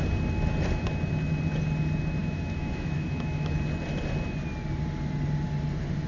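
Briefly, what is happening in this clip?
Cabin noise of a Boeing 787-9 rolling along the runway after landing: a steady low rumble with the whine of its Rolls-Royce Trent 1000 engines.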